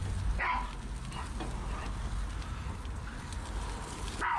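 A dog barking: one bark about half a second in, then three quick barks near the end.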